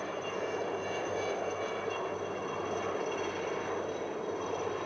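Two helicopters flying past in formation, with a steady rotor and engine noise.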